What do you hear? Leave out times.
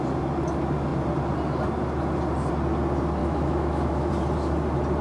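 Steady cabin noise of a Boeing 737-800 airliner after takeoff: the even drone of its CFM56-7B turbofan engines and airflow over the fuselage, with a low steady hum underneath, heard from a window seat.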